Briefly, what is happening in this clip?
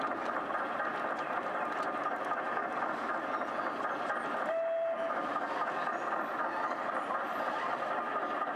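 Scratch-built model steam shovel working.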